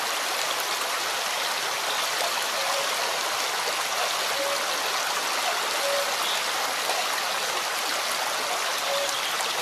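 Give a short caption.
Forest stream running over rocks in a steady, even rush.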